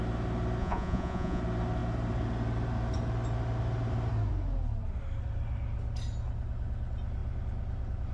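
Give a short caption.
Excavator's diesel engine running steadily.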